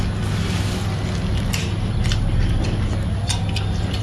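A person eating rice and meat curry by hand: chewing and lip-smacking with scattered small clicks as fingers work the rice on a metal plate. A steady low hum runs underneath.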